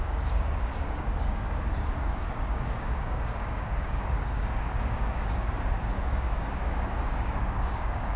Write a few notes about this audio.
A picnic table in Pendergrast Park. The soundscape here is a mix of heavy traffic sounds and bird calls. Other sounds can be heard throughout, such as the wind rustling dead leaves on a tree behind the recorder to the right. The traffic here is more prominent than it is in the woods. [Tascam Dr-100 Mkiii & Primo EM-272 omni mics]